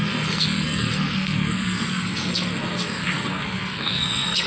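Outdoor ambience: a steady low hum of distant traffic with a few short bird chirps scattered through it, and one longer bird note near the end.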